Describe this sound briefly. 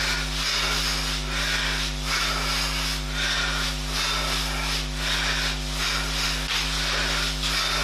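A man breathing hard and rhythmically through exercise.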